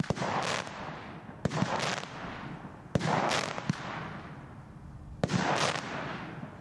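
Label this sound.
fireworks battery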